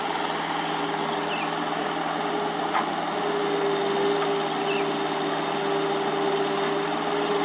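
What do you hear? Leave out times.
Excavator diesel engines running under work, with a steady hum over the engine noise.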